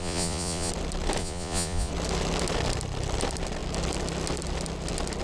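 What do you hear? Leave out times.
Vehicle engine running steadily at cruising speed, almost buried under heavy wind buffeting and crackling rush on the microphone.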